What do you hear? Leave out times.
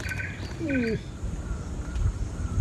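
A bird calling in the background.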